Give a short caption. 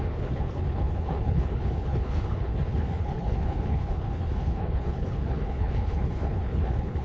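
Inside a Z 20500 double-deck electric multiple unit running at speed.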